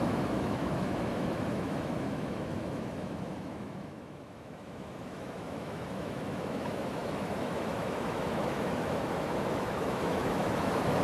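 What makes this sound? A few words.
ocean waves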